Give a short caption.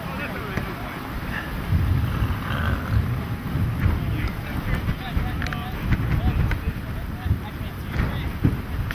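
Gusty wind buffeting the camera microphone: a low, rumbling rush that rises and falls in strength.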